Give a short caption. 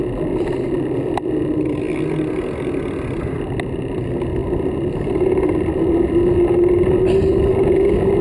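Riding noise from a bicycle-mounted camera: a loud, steady rush of wind on the microphone and tyres on pavement, with a humming drone that drifts up and down with speed. A few sharp knocks come from bumps in the path.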